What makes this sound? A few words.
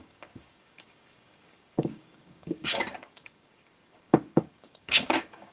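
pliers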